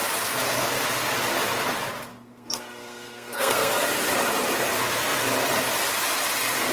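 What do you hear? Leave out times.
Marx tinplate electric toy trains running on the layout track: a steady mechanical whirr of motor, gears and wheels clattering on the rails.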